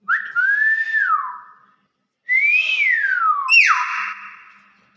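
Nias hill myna giving two loud whistled calls, each rising briefly and then sliding down in pitch. The second call ends in a sharp high note and a harsher held note.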